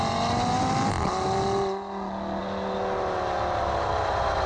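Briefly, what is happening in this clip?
2018 Audi TT-RS's 2.5-litre turbocharged five-cylinder heard close at the tailpipe of its Audi Sport exhaust, revving up in repeated pulls, each ending in a sudden drop in revs as it shifts gear.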